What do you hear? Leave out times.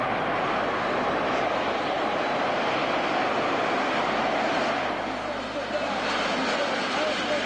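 Engine of a small racing vehicle running loudly and steadily on the track.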